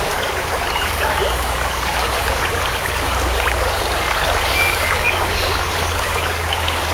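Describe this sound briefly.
River water running steadily over shallows, a continuous even rushing with light gurgling.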